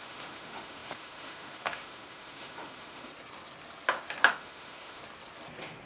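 Green curry with mushrooms and tofu sizzling in a pot while a wooden spatula stirs it, knocking and scraping against the pot a few times, loudest twice about three and a half seconds in. The sizzling drops away near the end.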